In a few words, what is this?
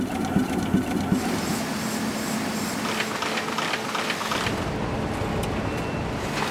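printing press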